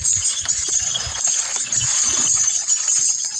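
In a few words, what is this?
horse hooves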